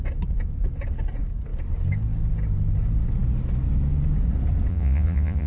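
Car engine running and road rumble heard from inside the moving car's cabin; a steady engine hum sets in about two seconds in.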